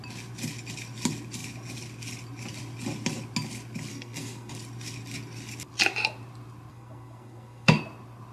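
Chopsticks tossing shredded cabbage in a ceramic bowl: a quick run of light scraping and clicking strokes. Then a few clicks, and near the end one sharp knock of a spoon against the bowl. A steady low hum runs underneath.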